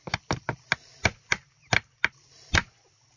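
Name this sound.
chopping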